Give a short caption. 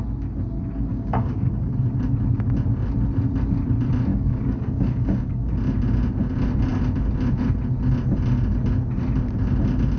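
Steady low rumble inside the moving cabin of the Dallenwil–Wiesenberg aerial cableway, its carriage running up the track rope at speed, with a few faint knocks.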